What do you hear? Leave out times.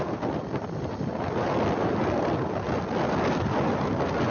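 Wind buffeting the phone's microphone while riding a motorcycle at speed.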